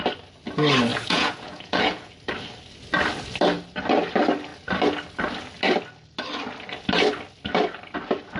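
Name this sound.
frying peanuts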